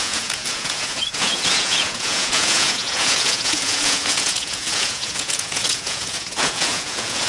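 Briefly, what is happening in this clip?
Rustling and crackling of leafy brush: many short, irregular swishes and scrapes, a few of them louder than the rest.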